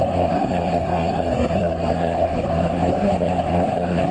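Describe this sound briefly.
Can-Am Outlander 650 XMR ATV's V-twin engine running under way on a snowy trail.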